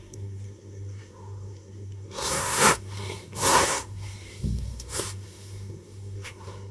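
A person slurping instant ramen noodles from a cup: two loud, airy slurps of about half a second each near the middle, then a shorter one, over a steady low hum.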